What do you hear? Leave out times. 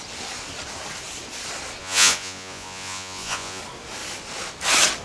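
Shovel digging into garden soil.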